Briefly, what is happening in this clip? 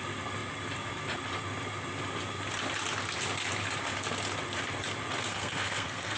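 Water at a rolling boil in a stainless steel pot, bubbling steadily.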